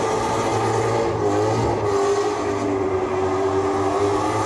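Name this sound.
car burnout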